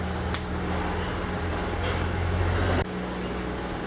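Steady low room hum with a single sharp click about half a second in; the hum changes abruptly about three seconds in at a cut in the recording.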